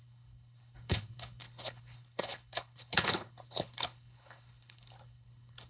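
Screen-protector kit and phone-case packaging being handled and opened by hand: a string of sharp clicks, taps and rustles of plastic and cardboard, over a steady low hum.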